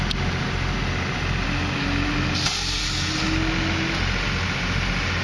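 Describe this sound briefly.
Diesel-hauled passenger train rolling past.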